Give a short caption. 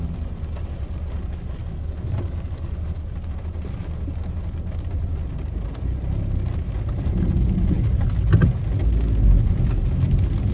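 Inside a car in heavy rain: a steady low engine and road rumble with rain pattering on the bodywork and windscreen.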